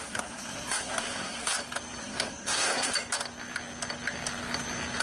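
Cut-away Kawasaki Ninja six-speed motorcycle transmission being turned and shifted by hand: irregular metallic clicks and clunks as the shift forks slide the gears in and out of engagement, with short bursts of gear rattle. A steady low hum runs underneath.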